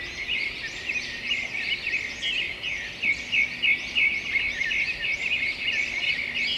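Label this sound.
birds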